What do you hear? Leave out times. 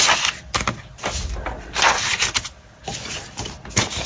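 Sheets of old printed paper rustling and crackling as they are lifted, turned over and laid down by hand, with a few short sharp knocks among them.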